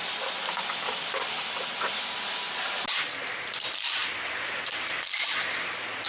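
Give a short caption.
New car parts and their plastic packaging being handled on a table, with light clicks and rustling.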